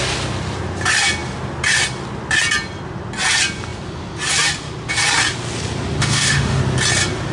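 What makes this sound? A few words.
shovel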